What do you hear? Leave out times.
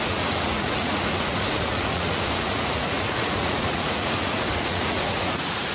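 Steady rushing noise of a waterfall and rain falling on a pond, in several short clips.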